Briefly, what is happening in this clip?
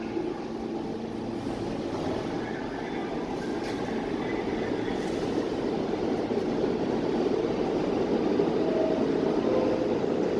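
R46 subway train running through the station.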